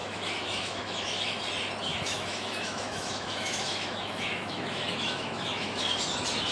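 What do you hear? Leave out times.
Pigeon squab being fed by its parent in the nest.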